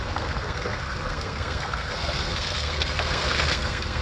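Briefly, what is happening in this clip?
Shallow creek water flowing and splashing as sticks and wet leaf litter are pulled out of a blockage by hand, with a couple of sharp knocks from the sticks.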